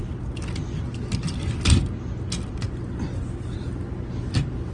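Light clicks and taps of small toy engines being handled and pushed together on a hard floor. The loudest click comes about two seconds in, over a faint steady hum.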